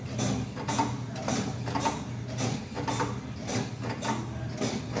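Leg extension machine being worked through a set, its mechanism clicking and rattling about twice a second.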